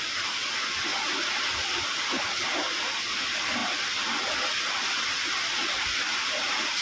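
Steady, even hiss throughout, with faint scattered low rustles.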